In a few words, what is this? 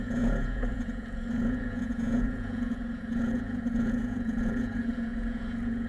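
motorcycle engine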